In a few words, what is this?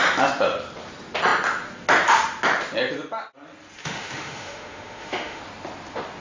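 table tennis ball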